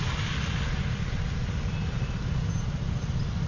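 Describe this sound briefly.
A car driving along a road: a steady low rumble of engine and road noise.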